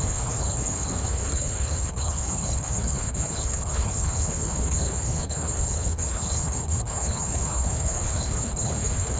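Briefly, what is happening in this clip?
A steady, high-pitched chorus of summer insects, unbroken throughout.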